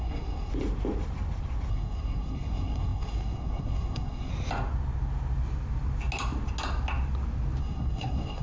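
Metal hydraulic hose fitting being threaded back by hand onto a two-post car lift column: a few light metallic clicks and clinks around the middle and more near the end, over a low steady hum.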